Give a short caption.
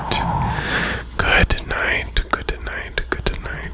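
Close-up mouth sounds right on a foam-covered microphone.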